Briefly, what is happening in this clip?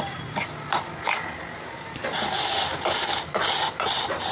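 A metal spoon stirring and scraping through dry, coarsely ground spice powder in a ceramic bowl.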